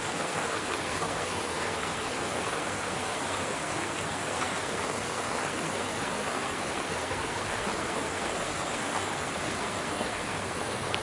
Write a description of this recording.
The sound of water streams, Zoom H4n+Rode NT4(soundmap 20120625-47 )